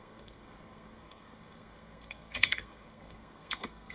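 Computer keyboard keys being pressed sparsely: a few separate keystrokes, with a short run of typing about two and a half seconds in and a couple more near the end.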